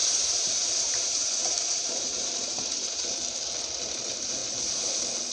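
Thin rava dosa batter sizzling on a hot dosa tawa: a steady hiss that slowly fades as the batter sets.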